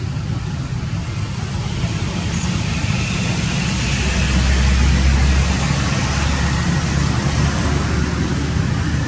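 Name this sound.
rumble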